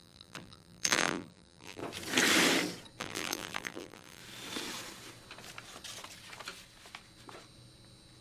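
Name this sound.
workbench objects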